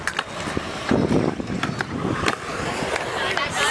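Hard wheels rolling and grinding over skatepark concrete, with a rumble about a second in and several sharp clacks of deck and wheels striking the surface.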